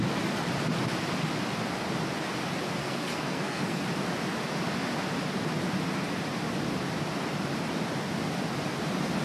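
Heavy rain pouring down in a downpour: a steady, dense hiss, with a few faint knocks in the first second or so.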